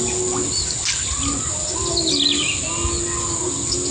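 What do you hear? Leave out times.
Countryside ambience: a steady high insect drone.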